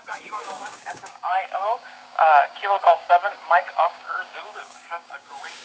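A voice coming over a handheld amateur-radio transceiver's speaker. It sounds thin and narrow-band, like radio speech, with a faint steady hum underneath and the talking louder from about one and a half seconds in.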